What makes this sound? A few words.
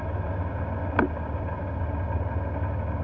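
golf cart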